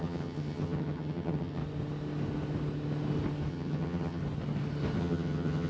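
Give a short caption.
75 hp four-stroke Mercury outboard running at a steady speed, driving an aluminium bass boat across open water, with wind buffeting the microphone and water rushing along the hull.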